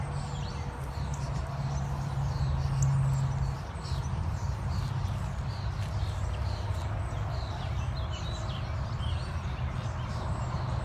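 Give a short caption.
Songbirds chirping and singing over and over, over a steady low rumble of outdoor background noise.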